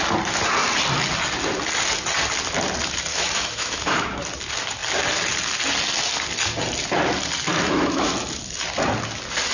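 Gift wrapping crinkling and rustling in the hands as a small wrapped item is handled and unwrapped, with irregular rustles and small clicks.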